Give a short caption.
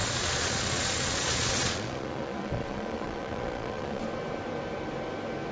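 Arc welding a sprocket to its flange.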